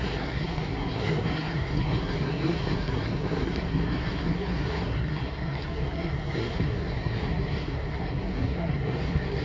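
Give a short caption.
Deutz D 4006 tractor's air-cooled three-cylinder diesel running steadily under load while pulling a loaded grass wagon. The engine has been tuned from its original 35 hp to around 100 hp.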